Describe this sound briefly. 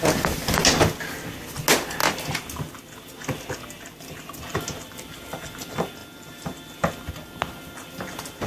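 Bernese mountain dog puppy nosing and licking at a lemon on a hardwood floor.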